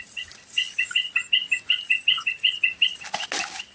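A rapid run of short high chirps from a small animal, about five a second, with a brief rustle about three and a half seconds in.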